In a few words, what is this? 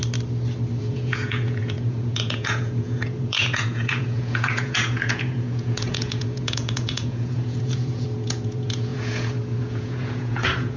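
fingernail tapping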